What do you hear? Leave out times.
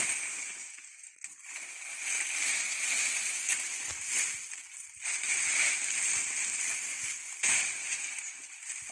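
Dry banana leaves and palm fronds rustling and crackling as they are brushed and pushed aside. Several sharp snaps of dry leaf stand out.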